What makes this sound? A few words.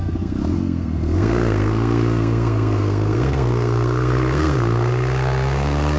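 motorcycle engine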